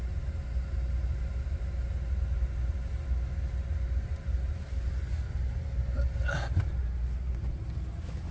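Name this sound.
rumble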